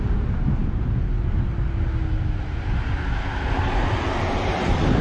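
Wind rumbling on the microphone of a moving scooter, with a faint thin whine slowly falling in pitch and a rush of noise that swells in the second half.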